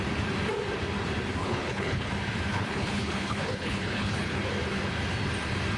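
A freight train of steel coal hopper cars rolling past at a steady speed: a continuous rumble of wheels on rail with a steady low hum underneath.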